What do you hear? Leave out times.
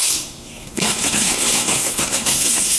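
Capped plastic bottle of vinegar and water being handled and shaken to mix in a tissue-wrapped packet of baking soda.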